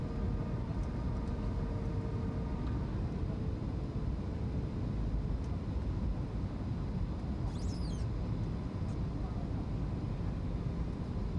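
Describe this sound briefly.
Jet airliner cabin noise on descent: the engines and the air rushing past the fuselage make a steady, loud low rumble.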